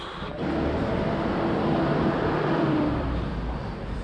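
Wheels rolling over concrete: a steady rumbling noise that starts about half a second in and eases off near the end.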